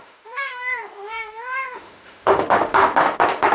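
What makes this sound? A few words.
cat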